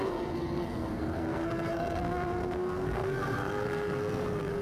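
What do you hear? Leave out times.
Onboard sound of superbikes at racing speed.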